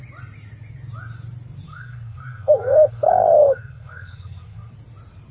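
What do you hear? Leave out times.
Spotted dove cooing.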